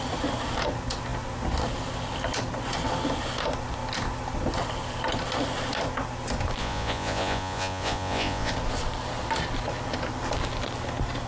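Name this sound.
handling noise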